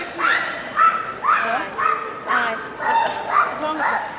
Arthur St, Belfast, UK - Arthur Square
Recording of kids yelling/playing/running around the sculpture, different groups chattering, birds flying around, a group of youths whistling and chanting, dog walking by.